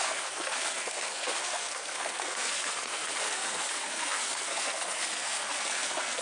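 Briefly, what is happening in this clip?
Steady rush of running river water, with scattered splashing as a cast net full of fish is dragged through the shallows by a man wading.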